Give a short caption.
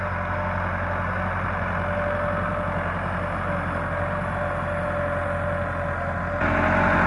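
Massey Ferguson 375 tractor's diesel engine running steadily under load as it pulls a rear leveling blade through dry soil.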